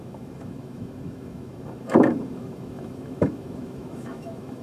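Two knocks in a small fishing boat as the landing net and catch are handled, the first louder, a little over a second apart, over a faint steady hum.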